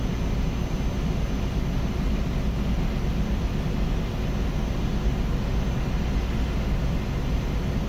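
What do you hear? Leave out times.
Steady low drone of running ship's engine-room machinery.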